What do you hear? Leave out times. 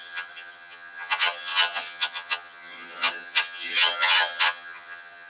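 Irregular sharp metallic clicks and clinks of a nut and washer being handled and fitted onto a bolt at a car strut-bar bracket, coming in three clusters.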